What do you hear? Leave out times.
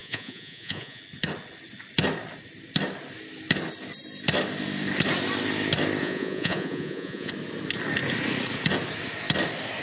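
Hammer blows striking around the rim of a tractor's punctured tyre: a few scattered strikes.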